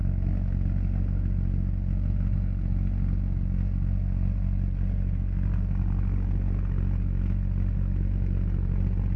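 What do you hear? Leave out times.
Argus As 014 pulse jet engine from a V1 flying bomb running steadily on a test stand, a continuous pulsing drone with no let-up, recorded through an overloaded microphone.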